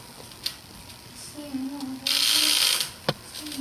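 Mostly quiet, with a faint voice murmuring in the background, a short burst of hiss a little past two seconds in, and a single sharp click near the end.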